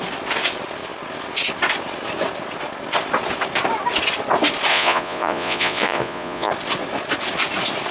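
Irregular clicks, knocks and clatters of objects being handled and set down in a kitchen, several sharp ones in the second half.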